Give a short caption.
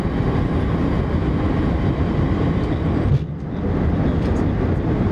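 Steady cabin noise of airflow and engines inside an Airbus A380-800 on approach.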